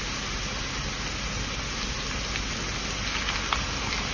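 Chicken breasts, onions and garlic sizzling in butter in a skillet on medium-high heat: a steady frying hiss.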